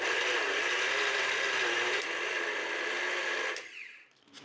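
Electric mixer grinder running with its steel jar, grinding white sugar into the thandai spice and nut powder: a steady whirr for about three and a half seconds that is switched off near the end and spins down.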